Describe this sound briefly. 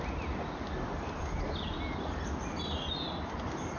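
Small songbirds chirping and twittering over a steady low outdoor rumble, with a few faint scattered ticks.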